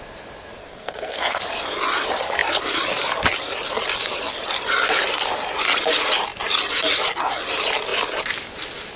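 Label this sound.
stirring pot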